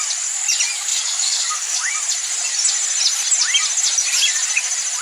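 Several birds calling over a steady, high-pitched insect trill: a short rising call repeats every second or two among many quick high chirps.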